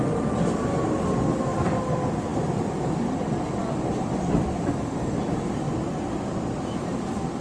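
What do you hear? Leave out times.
Tokyu 8500-series electric train heard from inside a passenger car, slowing down.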